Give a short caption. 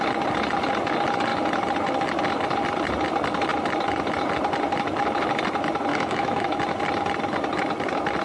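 Vintage Electrolux vacuum cleaner driving its air-powered floor polisher attachment, the brushes spinning with a steady mechanical hum.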